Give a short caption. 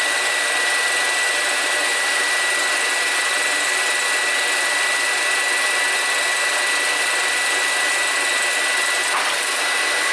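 Film projector running steadily: a whirring motor and fan with a thin, high, unchanging whine.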